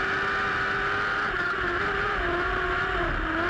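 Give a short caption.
Compact speedcar engine racing at high revs, heard from on board the car, its pitch dipping and rising over and over as the throttle is lifted and reapplied through the corners.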